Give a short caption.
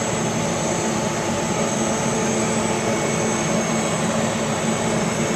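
Chinese laser cutter running a trace of the job outline without cutting: a steady whir of its fans and air system with a low hum underneath, as the gantry carries the laser head around the frame.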